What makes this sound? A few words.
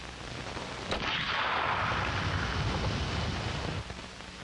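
gunshot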